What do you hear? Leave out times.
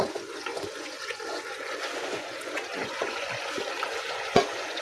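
Fried potatoes, cabbage and carrots tipped into a pot of frying chicken and stirred: a steady sizzling hiss, with a few sharp knocks of a spoon against the pot.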